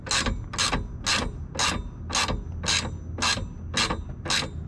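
Socket ratchet wrench tightening a bolt, its pawl clicking in short bursts on each back-swing, about two strokes a second.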